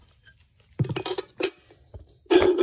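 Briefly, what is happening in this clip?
Metal hand tools and parts clinking and clattering in several short, irregular bursts.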